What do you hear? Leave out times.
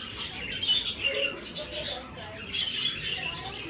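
A flock of budgerigars chattering continuously, a dense mix of chirps, warbles and short squawks.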